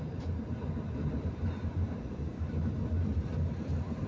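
Vintage Blackpool tram running along its track, a steady low rumble of wheels on rails heard on board.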